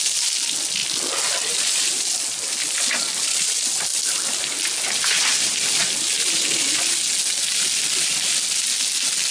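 Water spraying over an Asian elephant and splashing into a shallow concrete bathing pool: a steady hiss, with two brief louder splashes about two and a half and five seconds in.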